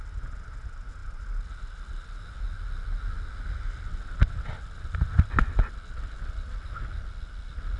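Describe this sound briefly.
Wind rumbling over the microphone of a camera mounted on a moving recumbent bicycle, over a steady hum of tyres on the road.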